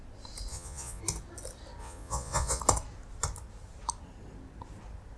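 Typing on a computer keyboard: a scattered handful of keystrokes at an uneven pace, fairly faint.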